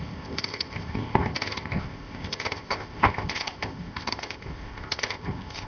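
Ratchet wrench clicking on its back-strokes while working a 21 mm brake caliper bracket bolt, one short burst of rapid clicks about every second.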